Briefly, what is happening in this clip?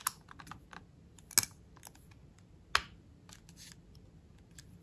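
Close-up handling of unboxing packaging: scattered light clicks and taps.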